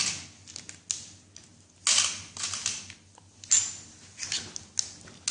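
Small plastic game pieces and number cubes being picked up and set down on a laminated mat: a series of sharp clicks and clatters about a second apart, with a longer clattering shuffle about one and a half seconds in.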